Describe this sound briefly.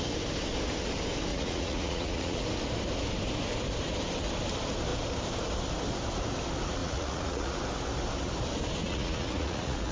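Steady rush of water spilling over a small weir into a stream pool.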